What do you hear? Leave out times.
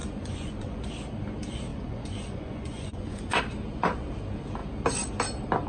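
A vegetable peeler scrapes along a carrot in short, repeated strokes.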